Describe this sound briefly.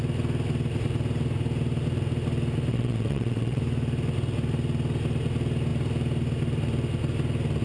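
Yamaha YFZ450 quad's single-cylinder four-stroke engine idling steadily.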